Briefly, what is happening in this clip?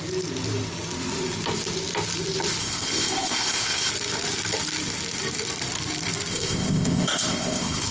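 Egg omelette sizzling gently in a non-stick frying pan, a steady hiss with scattered crackles and pops.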